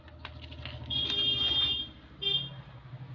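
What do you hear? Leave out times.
Vehicle horn honks, one long and one short, over a steady low rumble of traffic engines, with a few clicks just before the first honk.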